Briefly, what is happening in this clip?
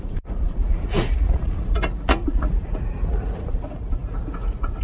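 Scattered light clicks and scrapes of hands handling metal parts at a sawmill's power feed, with a steady low wind rumble on the microphone underneath.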